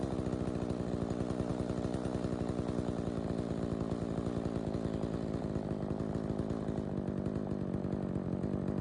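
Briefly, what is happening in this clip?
Homelite Super 2 chainsaw's two-stroke engine running at a fast idle while its carburetor is tuned with a screwdriver. The engine note is steady.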